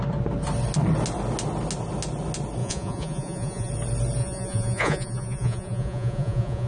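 Gas range burner being lit: the igniter clicks about seven times, roughly three a second, under a thin steady hiss of gas. Then comes one sharp knock about five seconds in.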